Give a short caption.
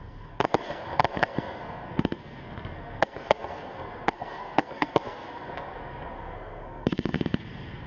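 Aerial fireworks display: dozens of sharp bangs from shells launching and bursting overhead, many coming in quick clusters, over a steady rushing noise.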